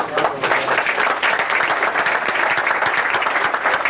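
Audience applauding: a few separate claps at first, quickly filling in to steady applause.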